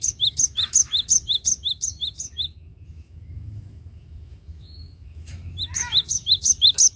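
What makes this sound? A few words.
cinereous tit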